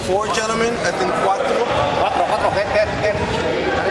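Several people talking at once in a gym: overlapping chatter from basketball players and spectators, with no one voice standing out.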